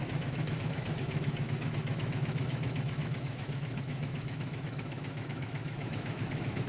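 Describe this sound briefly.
SGE2320EL high-speed raschel warp knitting machine with latch needles, running at speed: a steady, rapid mechanical clatter over a low hum.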